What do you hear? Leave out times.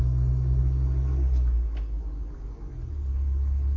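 A motor vehicle's engine running as it drives along.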